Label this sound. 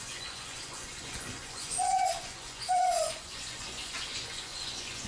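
dog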